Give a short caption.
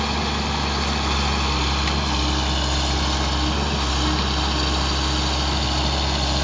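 SANY SY75C mini excavator's diesel engine running steadily under hydraulic load while clearing brush.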